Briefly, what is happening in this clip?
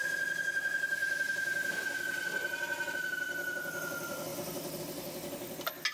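Automatic pipe-nipple cutting machine at work.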